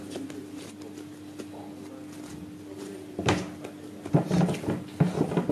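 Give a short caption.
Bread-flour pizza dough being kneaded and shaped by hand on a silicone baking mat.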